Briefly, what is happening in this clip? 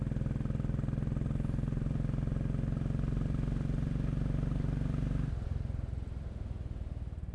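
Royal Enfield Classic 500's single-cylinder engine running steadily at speed under the rider.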